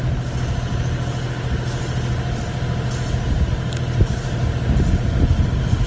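Sailing yacht's inboard engine running at a steady speed, a constant low hum, as the boat motors along at about five and a half knots. A small click comes about three and a half seconds in.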